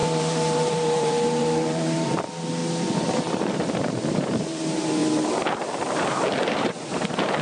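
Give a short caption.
Jet ski engine running as the craft cruises.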